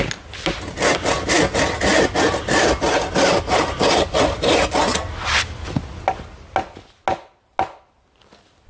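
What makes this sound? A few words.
hammer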